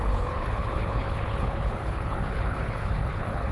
traffic sound, the train runs through